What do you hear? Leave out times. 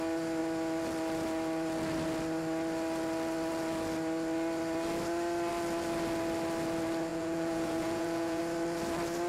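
Propeller and motor of an RC model plane droning steadily at cruise throttle, heard from a camera mounted right behind the propeller.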